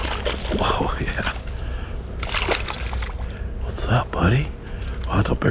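Water sloshing and splashing as a hooked largemouth bass is dragged through weedy shallows to the bank, with short wordless voice sounds near the end.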